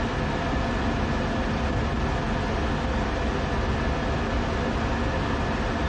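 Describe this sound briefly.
Steady background hum and hiss from running machinery, unchanging throughout, with a faint steady high tone.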